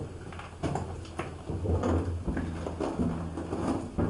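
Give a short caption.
Footsteps scuffing and crunching on the gravel and rubble floor of a rock-cut tunnel.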